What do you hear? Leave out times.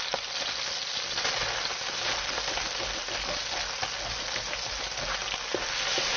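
Chicken pieces sizzling in hot oil in a wok.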